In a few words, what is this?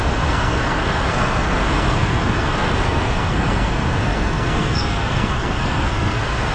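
road traffic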